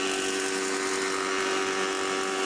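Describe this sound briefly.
Logosol H410 jointer-planer running with a steady whine while a wooden block is fed across the jointer table over the spinning cutterhead, adding a hissing cutting noise.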